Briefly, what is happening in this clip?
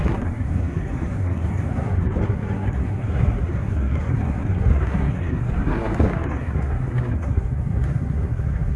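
Onboard sound of a motorcycle riding.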